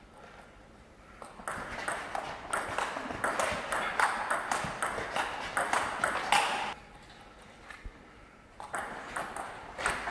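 Table tennis rally: the ball clicks quickly back and forth off the bats and bounces on the table in a run lasting about five seconds. After a short pause, another run of clicks starts near the end.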